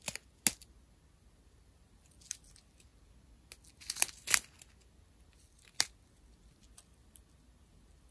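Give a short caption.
Small plastic bags of diamond-painting drills being handled, crinkling in short scattered rustles and clicks.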